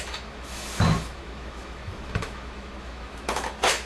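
Handling noises of cordless power tools being picked up: a thump about a second in, a single click a little later, and a quick run of clicks near the end. No tool motor runs.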